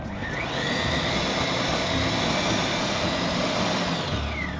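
Food processor motor spinning up about half a second in, running steadily with a high whine as it blends soy sauce, wasabi and xanthan gum, then winding down near the end as it is switched off.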